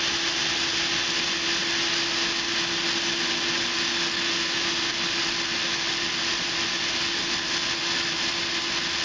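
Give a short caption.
Cordless drill drilling a small pilot hole through a tube.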